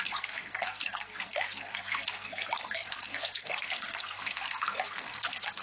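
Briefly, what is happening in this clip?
Running water splashing steadily over a turtle's shell, a constant rushing and splashing without pause.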